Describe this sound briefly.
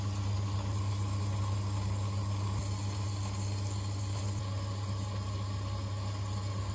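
Electric bandsaw running steadily with a strong motor hum, cutting a length off a steel bar.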